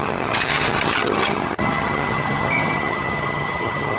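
A few short clicks and rustles of handling in the first second and a half. After an abrupt cut, quiet workshop room tone with a faint, steady high-pitched whine.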